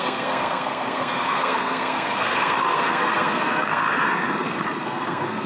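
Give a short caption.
Mil Mi-24 'Hind' attack helicopter flying past: a steady noise of its main rotor and twin turboshaft engines that swells and fades several times as it manoeuvres.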